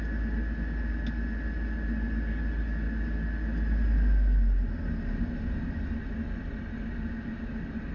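Cessna 208B Caravan's Pratt & Whitney PT6A turboprop running on the ground, heard from inside the cockpit: a heavy propeller drone under a steady high turbine whine. About four and a half seconds in, the drone swells and then drops off sharply, and the whine starts to slide down in pitch as power comes off.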